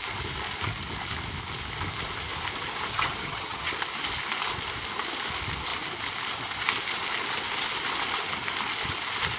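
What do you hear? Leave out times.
Pond fountain jets spraying and splashing back into the water: a steady rushing hiss of falling spray that grows gradually louder.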